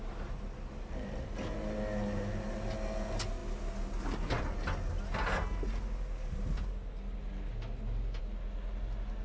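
Off-road 4x4 vehicle's engine running at low speed on a rocky trail, with a steady low rumble. Several sharp knocks and clunks come through, the loudest about four seconds in, with fainter clicks later on.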